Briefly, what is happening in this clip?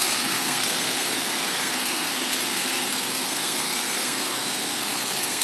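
Rain falling steadily in a thunderstorm, a continuous hiss that swells a few times, with a few light ticks of drops.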